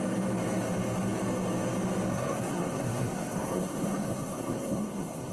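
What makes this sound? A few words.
oven burner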